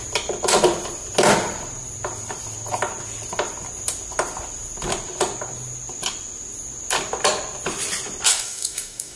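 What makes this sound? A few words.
screwdriver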